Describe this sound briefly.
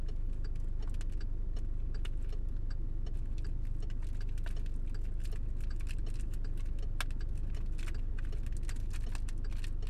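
Steady low rumble of an idling car, heard inside the cabin, with scattered crinkling and clicks of plastic food bags being handled.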